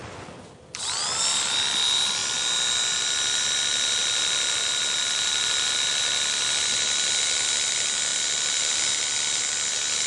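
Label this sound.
hair clippers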